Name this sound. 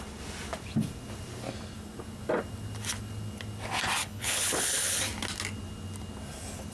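nail-stamping scraper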